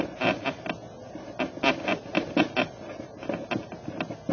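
Pen writing on a paper worksheet: a faint, uneven run of short scratchy strokes, a few each second.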